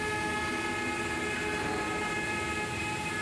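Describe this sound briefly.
Twin spindles of a CNC wood router cutting a carved relief pattern into wooden panels: a steady high whine of several tones over a continuous rushing cutting noise.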